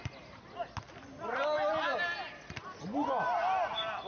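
A football being kicked on a grass pitch: three sharp single thuds, spaced apart. Players' raised voices shouting across the pitch join in from about one and a half seconds in and are the loudest sound.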